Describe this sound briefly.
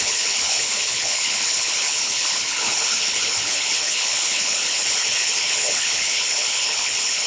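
Steady sizzling hiss of chopped spinach cooking in butter, fried onion and tomato sauce in a pot on the stove, with a few faint clicks.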